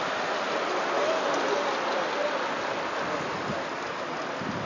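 Steady rushing noise of wind on the microphone, with faint voices now and then.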